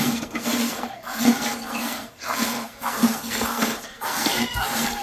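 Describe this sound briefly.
Cow being milked by hand: jets of milk squirting into a plastic bucket, a short hiss with each pull, repeating in a loose rhythm.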